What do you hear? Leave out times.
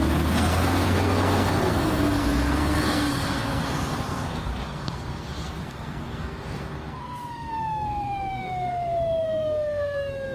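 Fire trucks on an emergency response.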